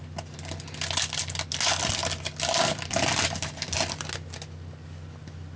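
Foil wrapper of an Upper Deck hockey card pack crinkling and tearing as it is pulled from the box and ripped open, in a run of irregular crackles with the loudest rip about two and a half seconds in.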